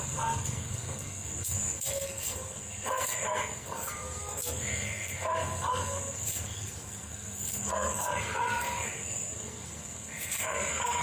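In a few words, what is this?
livestock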